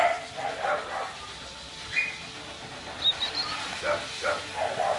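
Dogs barking in short bursts during play: a cluster of barks at the start and another around four seconds in, with a brief high squeak in between.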